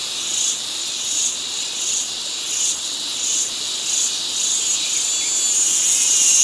calm and monotone ambience at the border of the forest, São Sebastião da Grama - SP, Brasil - calm and monotone ambience at the border of the forest with intensification of insects in the ending
Arquivo sonoro de um vídeo que fiz enquanto gravava um macaco sauá no alto de uma embaúba.
4 March 2022, ~13:00